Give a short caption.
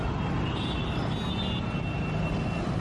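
Dense stop-and-go traffic: the engines of many motorbikes and other vehicles running together, with horns honking again and again over the top.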